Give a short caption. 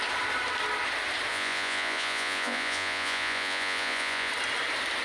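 Heavy rain falling: a steady hiss with scattered drops ticking.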